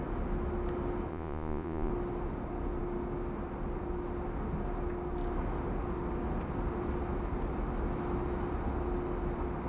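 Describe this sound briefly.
Truck driving: steady engine and road rumble with a constant whine.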